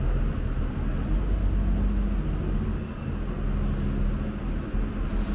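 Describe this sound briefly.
Orion VII diesel transit bus running, heard from inside the cabin, its engine a steady low drone. A few short hisses of air, typical of the bus's air brakes, come over it now and then.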